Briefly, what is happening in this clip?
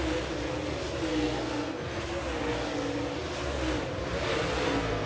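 Dirt late model race cars' V8 engines at full throttle as the field races around the track, their pitch rising and falling.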